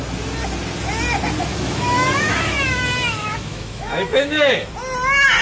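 A baby crying: a long, high-pitched cry that rises and falls in the middle, and another starting near the end, over a steady low hum.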